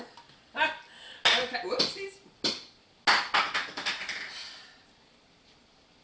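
Two sharp knocks from handling the blender jar and lid, about two seconds apart, with short bursts of a woman's voice without words in between.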